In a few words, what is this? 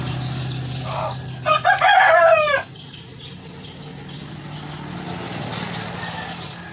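rooster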